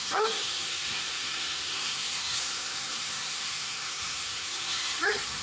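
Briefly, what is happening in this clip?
Steady rushing noise of pumpkin seeds pouring from an Aktaş pumpkin-seed harvester's unloading chute into a trailer bed, with the machine running.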